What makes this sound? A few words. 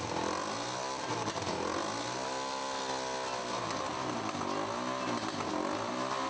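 motor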